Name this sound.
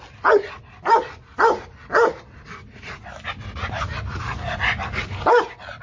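dog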